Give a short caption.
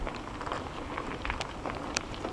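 Mountain bike rolling over a dirt trail: a steady hiss of tyres on dirt, with many small irregular clicks and rattles from the bike.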